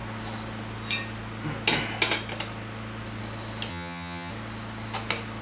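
Metal tire spoons clicking and scraping against a motorcycle wheel rim while prying the tire bead, with a cluster of sharp clinks around one and a half to two and a half seconds in, over a steady low hum.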